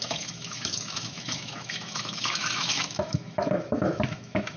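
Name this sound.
pouring liquid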